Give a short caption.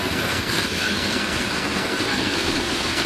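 Freight cars of a coal train rolling past at speed.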